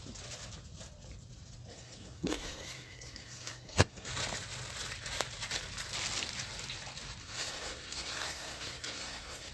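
Polythene bags packed with straw crinkling and rustling as they are handled and hung one below another on a rope, with a sharp click about three and a half seconds in.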